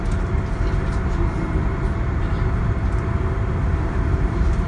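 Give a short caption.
Steady low rumble of a passenger train running at speed, heard from inside the carriage, with a constant faint hum over it and a few light ticks and rattles.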